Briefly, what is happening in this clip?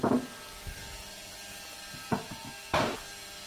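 Knocks and clatters as beekeeping gear (a metal bee smoker and a tray of pine needles) is handled and pulled from a storage box, about six of them.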